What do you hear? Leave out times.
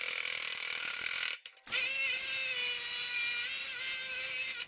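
Galvanized sheet-metal ductwork being assembled, played back fast-forward: a drill whining in wavering bursts and sheet metal rattling and clattering. The sound runs in many short segments with abrupt cuts between them.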